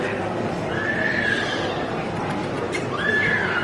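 A dog whining: two long, high, drawn-out whines about a second each, over the murmur of a crowd.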